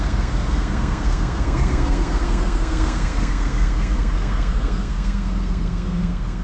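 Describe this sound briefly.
City road traffic.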